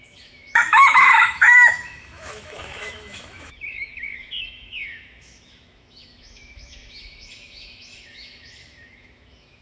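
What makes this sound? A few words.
rooster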